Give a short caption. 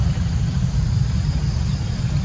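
Outdoor ambience.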